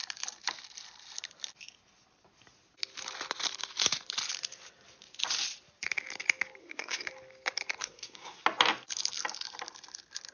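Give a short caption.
Small plastic zip bags crinkling and rustling as resin diamond-painting drills are poured out of them into small glass jars. It comes in irregular crackly bursts with short pauses.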